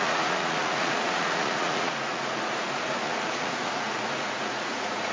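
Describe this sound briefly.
Old box fan running, a steady rush of air over its motor hum.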